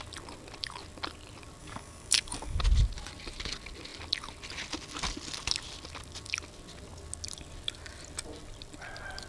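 Close-miked chewing of a mouthful of puri and curry, with many short wet mouth clicks and smacks. A louder dull thump comes about two and a half seconds in, and puri is torn by hand around the middle.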